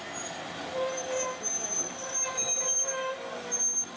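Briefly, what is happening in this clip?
Railway carriages rolling past.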